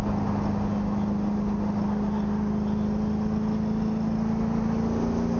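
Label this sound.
race car engine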